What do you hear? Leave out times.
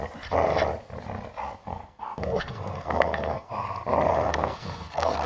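Golden retriever growling in rough, repeated bursts while pulling on a rope toy in tug-of-war: playful growling, not aggression.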